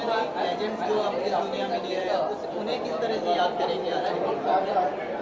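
Indistinct chatter of many people talking at once in a large room, a steady hubbub of overlapping voices.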